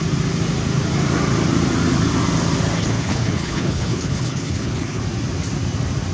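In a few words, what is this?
traffic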